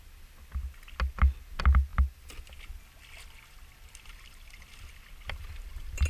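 A run of knocks and thumps, loudest about two seconds in, then water splashing as a hooked puppy drum (juvenile red drum) thrashes at the surface and is netted beside a kayak. The sound cuts off suddenly near the end.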